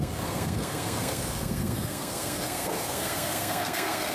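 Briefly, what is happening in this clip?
Montana Manufacturing 2"-6" dowel mill running, driving a log through its spiked feed rollers and spinning cutter heads as it rounds the wood into a dowel.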